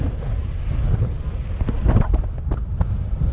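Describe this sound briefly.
Wind buffeting the microphone: a steady low rumble broken by several sharp pops.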